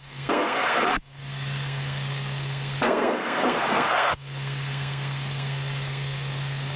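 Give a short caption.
Aircraft radio static in the headset audio: a loud, even hiss with a low steady hum. It cuts out and back in several times, with a click each time it opens.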